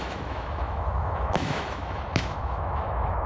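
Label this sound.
firework cake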